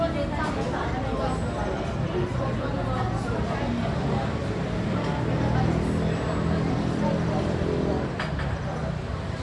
Soundscapes > Urban
Camp John Hay - General Ambience 3
This audio recording is included in the Camp John Hay Sounds Collection for the General Ambience Series pack. This recording, which immerses listeners in an authentic and richly textured soundscape, was done at Camp John Hay, a historic, pine-forested former U.S. Military Base in Baguio, Philippines, which has now been converted into a popular mixed-use tourist destination. The recording was made with a cellphone and it caught all the elements of nature and humans present at the site, such as the gentle rustling of pine needles swaying with the wind, birds calling from afar, visitors walking on gravel pathways, conversations being discreetly carried out, leaves flapping from time to time, and the quiet atmosphere of a high-up forested environment. These recordings create a very lifelike atmosphere that is very wide in usage from teaching to artistic work, and even in the background to just relaxing.